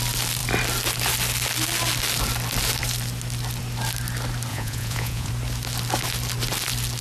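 Small dog chewing a treat, with irregular sharp clicks and crackles of teeth working the chew.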